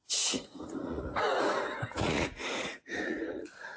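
A person out of breath, breathing hard: a sharp breath about a third of a second in, a voiced sigh, then a loud forceful exhale just after two seconds.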